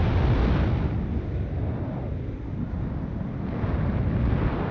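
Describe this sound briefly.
Paramotor engine running in flight, with wind rushing over the microphone.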